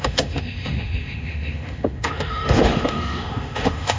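Tesla door window motor whining as the frameless glass drops when the flush handle is pressed, in two stretches. A clunk about three seconds in as the latch releases and the door swings open.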